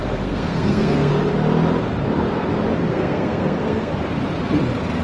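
City street traffic: a motor vehicle's engine passing close by, loudest a second or two in, over a steady background of road noise.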